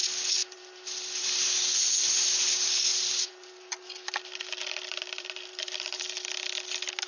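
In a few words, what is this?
compressed air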